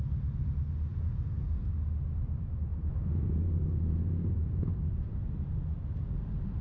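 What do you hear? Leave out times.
Urban street ambience: a steady low rumble of road traffic.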